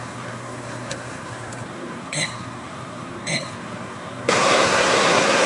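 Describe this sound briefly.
Light clatter and a few sharp knocks as baking soda is shaken from a plastic shaker into the cast-iron pot of water.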